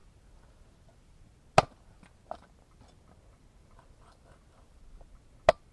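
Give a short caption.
Machete blade chopping cooked chicken against a wooden cutting board.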